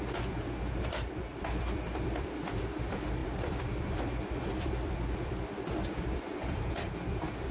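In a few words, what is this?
knife chopping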